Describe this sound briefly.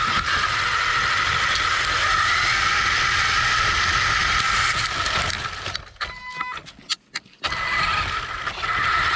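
Battery-powered RC side-by-side buggy driving: a steady electric motor and gear whine over the rumble of the tyres and chassis on rough ground.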